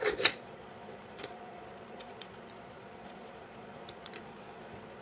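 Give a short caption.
Scattered clicks and knocks of hands handling a small bench vise clamping a plastic USB power adapter.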